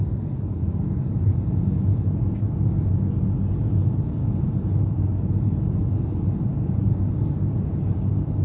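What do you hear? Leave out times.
A low, steady rumble.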